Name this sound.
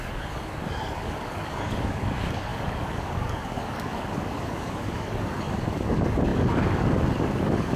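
traffic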